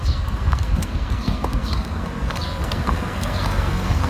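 Horse's hoofbeats, a run of clip-clops over a steady low rumble.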